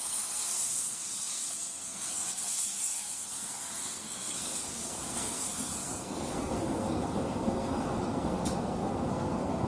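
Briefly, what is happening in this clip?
GWR Castle class steam locomotive and its train on the move.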